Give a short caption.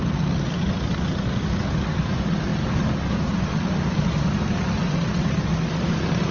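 A field of about twenty racing karts' engines running together at pace speed, lining up for a restart, as one steady drone without sharp revving, echoing in an enclosed arena.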